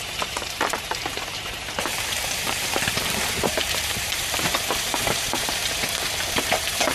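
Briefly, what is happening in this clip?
Potatoes and sausage frying in a pan over a spirit burner: a steady sizzle full of crackles and pops.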